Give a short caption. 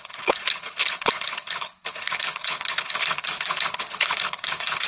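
Typewriter keys striking in a rapid, uneven stream of sharp clacks.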